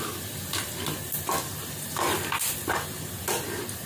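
Cumin and fenugreek seeds sizzling in hot oil in a kadhai on high heat, with a steel slotted ladle scraping and clicking irregularly against the pan as the spices are stirred and roasted.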